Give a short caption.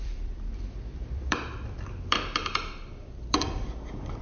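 Knife cutting a slice of syrup-glazed orange cake and clinking and scraping against the metal cake tray.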